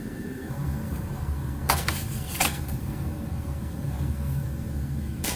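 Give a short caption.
Clicks and knocks of a spoon and kitchenware as ingredients are spooned into a glass mixing bowl and scooped from a cornflour tin.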